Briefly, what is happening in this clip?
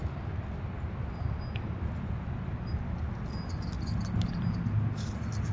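A steady low rumble, with faint scattered clicks and rustles from black squirrels foraging in dry leaf litter and a few short high peeps.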